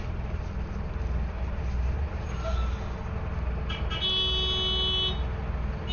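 Mercedes-Benz OM-904LA diesel engine of a low-floor city bus running with a steady low rumble. About three and a half seconds in, a loud horn-like beep sounds for about a second.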